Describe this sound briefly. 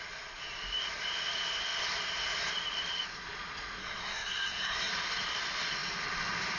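Mountain bike rolling downhill on asphalt: a steady rush of wind and tyre noise.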